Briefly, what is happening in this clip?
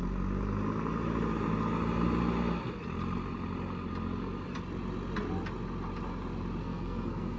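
JCB 3DX backhoe loader's diesel engine working under load as the front loader pushes and lifts soil.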